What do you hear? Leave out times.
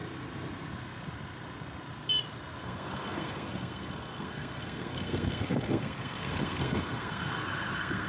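A motor scooter being ridden along: steady engine and road noise.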